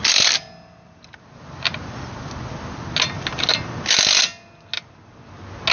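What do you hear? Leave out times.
Cordless impact driver running lug nuts onto a car wheel hub in a series of about a dozen bursts. A few are longer and rise in pitch as the motor speeds up while a nut spins down the stud; the rest are short hits as each nut is snugged against the wheel. Small metallic clicks come between the bursts.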